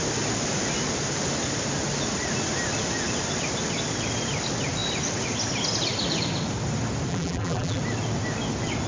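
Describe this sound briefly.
Birds chirping in scattered bursts of short, quick notes over a steady high hiss.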